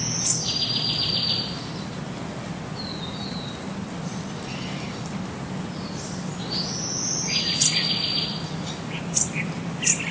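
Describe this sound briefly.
Small bird singing.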